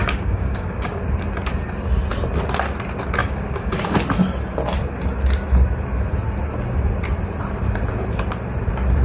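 Irregular light clicks and knocks of hard plastic as caster wheels are handled and pushed into the sockets of a plastic baby walker base, over a low steady hum.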